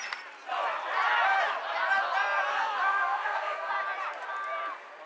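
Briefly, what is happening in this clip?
Baseball crowd shouting and cheering from the stands.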